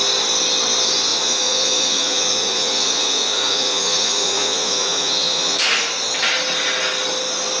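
Steady chorus of summer cicadas droning. About five and a half seconds in comes one sharp knock, then a few lighter footsteps on concrete station stairs near the end.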